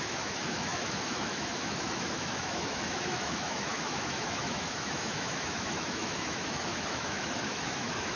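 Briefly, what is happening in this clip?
Steady, even rushing noise that does not change, with no distinct events.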